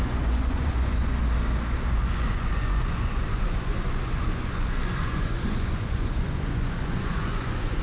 In the square of the temple, Birds sound, Traffic sound